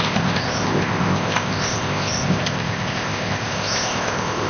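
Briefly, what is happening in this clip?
Steady wash of gentle surf on a rocky shore.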